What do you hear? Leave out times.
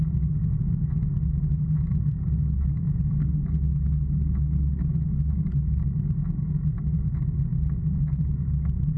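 Wind and road noise on a camera mounted on a moving road bike: a steady, muffled low rumble with almost nothing in the higher range.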